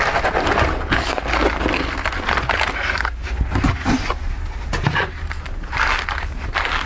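Plastic wrappers of a heap of individually wrapped snack packets crinkling and rustling as they are poured out of a box and pushed around on a table, with many small crackles and clicks. A steady low hum sits underneath.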